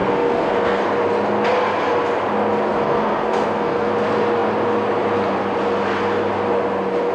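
Steady factory machinery din with a constant low hum and a few faint clanks, as of a running car assembly line.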